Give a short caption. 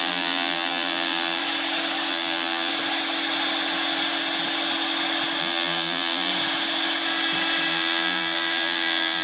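Home-made CNC router spindle running steadily at speed while its 6 mm ball-nose end mill cuts into a wooden block, a constant motor whine with the cutter chattering through the wood.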